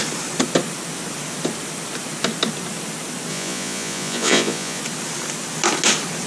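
Light clicks and taps of hands handling a box of clear plastic panels, a handful of separate knocks scattered through, with the sharpest two close together about five and a half seconds in.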